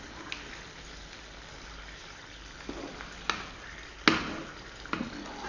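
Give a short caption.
Creamy tomato sauce simmering in a nonstick frying pan on medium heat, stirred with a wooden spoon that scrapes and knocks against the pan now and then.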